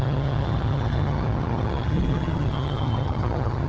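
Low, steady rumble of street traffic, swelling briefly about two seconds in.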